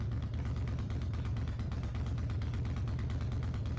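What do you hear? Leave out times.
Harley-Davidson Fat Boy's V-twin engine idling loud and steady, just after being started with a newly fitted voltage regulator.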